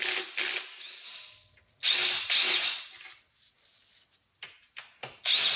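Hand ratchet wrench clicking in short runs, mostly in pairs of strokes, with a pause of a couple of seconds before the last pair.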